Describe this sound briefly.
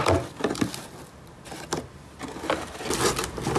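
Cardboard shipping box being opened by hand: tearing, scraping and rustling of the cardboard flaps, with sharp clicks and knocks as the box and the small retail box inside are handled.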